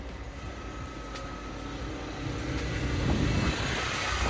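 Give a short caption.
Can-Am Outlander MAX XTP 1000R ATV's V-twin engine running smoothly as the quad rides past.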